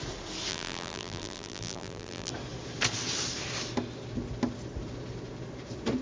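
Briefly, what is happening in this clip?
Steady low room hum with a handful of light knocks and clicks, from a person shifting at a wooden study desk and chair.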